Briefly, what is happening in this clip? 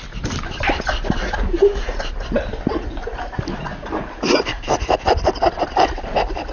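A group of young men laughing hard: breathy, wheezing, gasping laughter, broken by a few sharp knocks.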